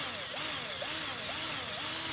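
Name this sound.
drill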